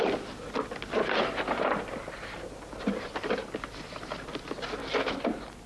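Photographs and sheets of paper rustling and sliding as they are sorted by hand in a cardboard box, in short irregular bursts with brief pauses between them.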